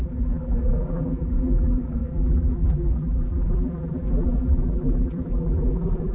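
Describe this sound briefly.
Jeep Grand Cherokee SRT's 6.4-litre HEMI V8 and exhaust in sport mode, heard from inside the cabin over steady road and tyre rumble.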